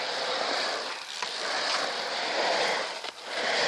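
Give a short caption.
Skateboard wheels rolling on concrete: a steady rough rumble that swells and fades.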